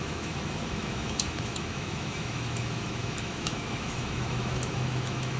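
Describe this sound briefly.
A few faint clicks and small knocks of 3D-printed plastic steering parts being handled and moved, over a steady low hum.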